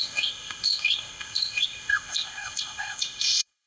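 Small bird calling: a short chirping phrase with quick pitch glides, repeated three times, then a run of lower, arched whistled notes. A brief hiss near the end cuts off suddenly.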